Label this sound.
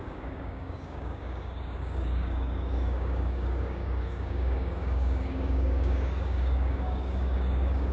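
engine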